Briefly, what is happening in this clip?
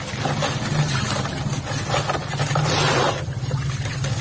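Hands sloshing and squeezing wet, grainy red dirt in a tub of muddy water, with water trickling and gritty grains crunching and dribbling off a soaked lump of dirt.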